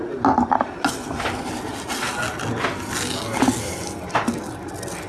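Kitchen handling sounds: a quick run of sharp clinks and knocks of cookware in the first second, a short rustling hiss in the middle, and a couple more knocks near the end.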